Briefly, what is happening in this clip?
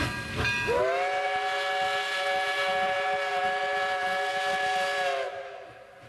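Chinese-built QJ 2-10-2 steam locomotive working.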